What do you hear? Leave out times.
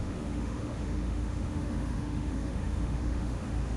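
Peugeot 308 car on the move.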